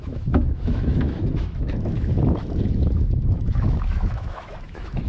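Wind buffeting the microphone in a low rumble, over water splashing around a landing net dipped into the shallows beside the boat. A couple of sharp knocks stand out, about half a second in and near the end.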